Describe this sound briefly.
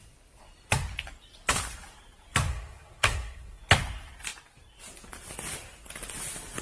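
Fiskars XA3 machete chopping into a standing spruce trunk.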